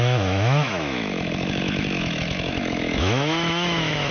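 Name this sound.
chainsaw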